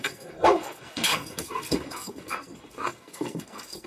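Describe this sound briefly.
Dog barking in short barks.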